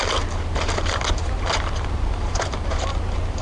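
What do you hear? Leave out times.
Crisp romaine lettuce leaves crackling and rustling in short irregular bursts as a freshly cut romaine heart is handled and its outer leaves worked loose, over a steady low wind rumble on the microphone.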